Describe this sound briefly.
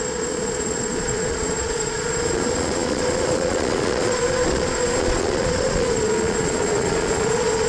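FPV hexacopter's electric motors and propellers whining as heard from its onboard camera.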